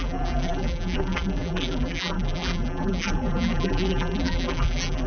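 Close-miked chewing and mouth sounds of a person eating, with scattered short wet clicks and smacks, a few a second.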